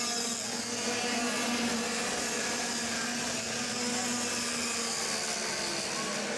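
Several small two-stroke kart engines of cadet-class racing karts buzzing together as the pack laps the circuit, their overlapping pitches making a steady drone.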